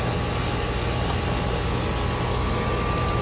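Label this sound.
lawn mower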